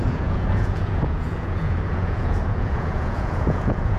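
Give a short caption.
City bus in motion, heard from inside near the rear: the engine runs with a low, steady hum that rises and falls, road noise comes in through the open windows, and the body gives scattered knocks and rattles.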